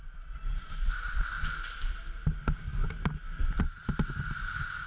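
Movement noise of an airsoft player advancing through a plywood close-quarters course: low rumbling steps and gear handling over a steady background hum, with a run of irregular sharp clicks and knocks in the second half.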